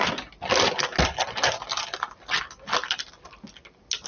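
Plastic zip-lock freezer bag holding raw chicken pieces crinkling as it is handled, with crackles that thin out over the first three seconds. About four seconds in come a few sharp clicks as the bag's zip seal is pressed shut.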